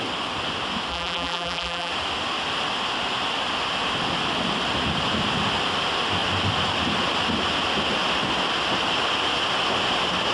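Torrential rain on the metal roof of an indoor arena: a steady, dense hiss that grows slightly louder.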